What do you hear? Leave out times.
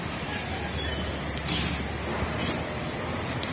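Steady high-pitched drone of insects in the background, with a few faint bird chirps. A few brief soft rustles come from breadcrumbs as hands press a cabbage-leaf roll into a clay bowl of crumbs.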